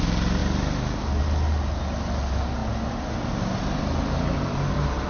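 City street traffic heard from a bicycle: motor vehicle engines running close by with a steady low hum, over continuous road noise.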